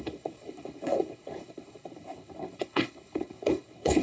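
Fingers scraping and working a plastic battery clock movement loose from the back of a plastic wall clock case: a run of small scuffs and rattles, then three sharp plastic clicks in the last second and a half.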